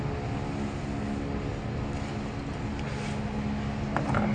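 A steady machine hum throughout, with a few light clicks of steel safety wire being handled on the rotor hat's bolts about four seconds in.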